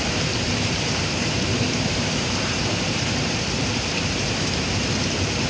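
Steady rushing, splashing noise of pond aerators churning the water surface.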